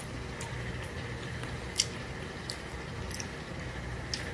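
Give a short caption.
Metal fork cutting through a slice of cheesecake and clicking against a glass plate: a handful of light, scattered clicks.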